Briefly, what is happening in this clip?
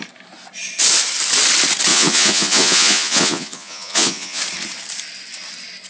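Tissue paper crinkling and rustling as hands dig through the packing in a shoebox.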